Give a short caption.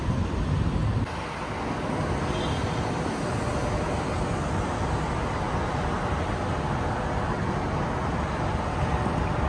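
City street ambience: steady traffic noise from passing cars.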